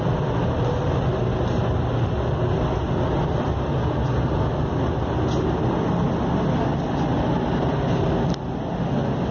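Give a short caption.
Paint booth ventilation running.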